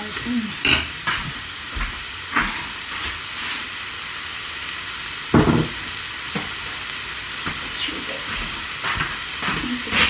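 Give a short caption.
Hot stainless steel frying pan sizzling as soaked glass noodles (sotanghon) go in among the green beans and shrimp.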